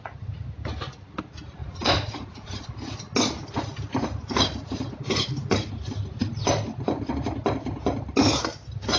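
Metal spoon scraping and clinking against a metal kadhai while stirring dry roasted poha, in irregular strokes about once or twice a second. It is quieter for the first two seconds, and the loudest scrape comes just after that.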